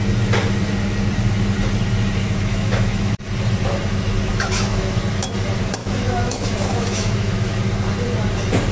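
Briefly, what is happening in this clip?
Perforated metal spatula scraping and stirring moringa leaves stir-frying in a metal pan, in short irregular strokes, over a steady low hum.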